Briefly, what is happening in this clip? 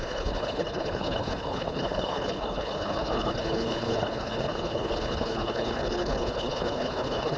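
Racing go-kart engine running at speed, heard from on board. Its pitch climbs and drops several times as the kart accelerates and slows around the track, over a steady rushing noise.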